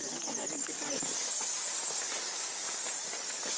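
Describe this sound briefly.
Many bats squeaking and chittering in a cave, a steady mass of short high calls, with footsteps on stone steps.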